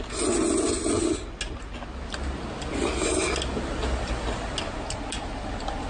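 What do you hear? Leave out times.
Close-miked eating of jjajangmyeon (black-bean-sauce noodles).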